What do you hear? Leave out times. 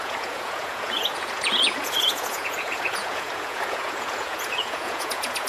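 Outdoor ambience: a steady hiss of background noise with short bird chirps a few times.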